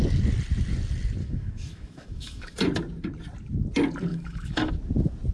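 Wind buffeting the microphone, then a string of sharp knocks and thumps on the airboat's deck as a small sheepshead is landed.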